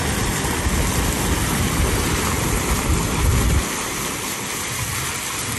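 Steady hiss of rushing water, with a low wind rumble on the microphone that drops away about four seconds in.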